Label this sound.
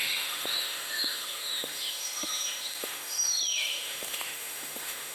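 bird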